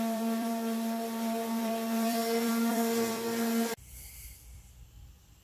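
Handheld electric detail sander running steadily on the edge of an ABS plastic shell: a constant motor hum under the hiss of the sandpaper. It stops abruptly about four seconds in, leaving only faint low room noise.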